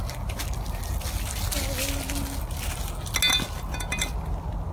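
A single sharp metallic clink with a short ring, about three and a half seconds in, from a child's small digging shovel knocking against metal, over a low rumble.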